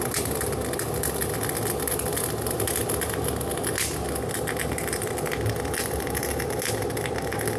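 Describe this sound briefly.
Gas-shielded flux-core arc welding with Bohler Diamondspark 52 RC wire under 75/25 shielding gas at 22.5 volts and 360 wire feed speed: a steady crackling arc with frequent sharp pops, laying a root pass.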